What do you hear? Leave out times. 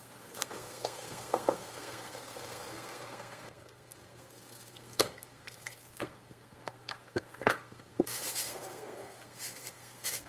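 Wooden spatula stirring and tossing glass noodles in a hot nonstick frying pan, with repeated short scrapes and taps against the pan over a soft sizzle.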